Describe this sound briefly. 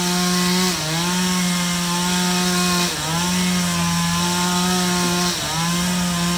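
Two-stroke petrol chainsaw running at high throttle as it cuts through a large log.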